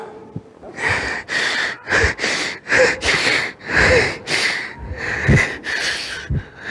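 A man sobbing, overcome while reciting the Quran: a string of about a dozen ragged, gasping breaths and short choked cries.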